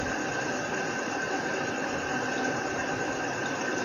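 Steady low background hiss with a faint, thin, high, steady tone running through it, and no distinct events.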